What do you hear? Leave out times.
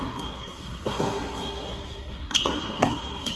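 Tennis ball rally.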